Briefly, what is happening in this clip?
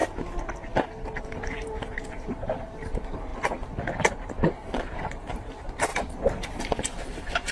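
Person slurping thick glass noodles and chewing them wetly, with many irregular sharp smacks and clicks from the mouth.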